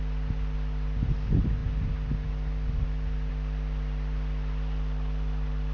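Steady electrical mains hum with its overtones, picked up by the recording chain. A few soft low thumps come between about one and three seconds in.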